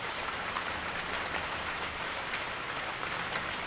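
Gentle rain falling, faint and steady.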